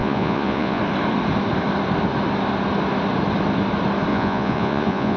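Heavy rain pouring down in a steady, loud hiss, with a faint low hum running underneath.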